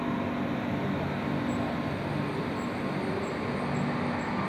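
Metro train running: a steady rumbling noise, with a rising whine starting near the end as it picks up speed.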